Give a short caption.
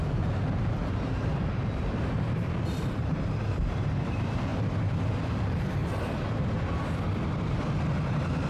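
CSX double-stack intermodal freight train rolling past: a steady rumble of wheels on rail, with a few sharp clicks now and then as the cars go by.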